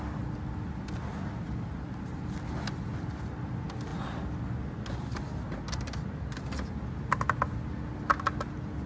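Fingertips tapping on the plastic shells of bicycle helmets, in three short clusters of light, quick taps in the second half, over a steady low background hum.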